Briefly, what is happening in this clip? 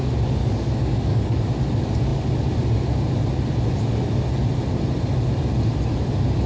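Embraer 170 airliner cabin in flight: a steady, loud low drone of the engines and airflow, unchanging throughout.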